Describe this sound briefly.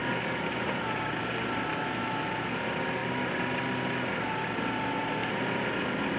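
Kubota compact tractor's diesel engine running steadily while its backhoe digs.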